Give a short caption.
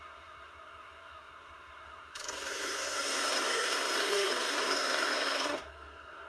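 Wood lathe starting up and running steadily at about 1400 RPM.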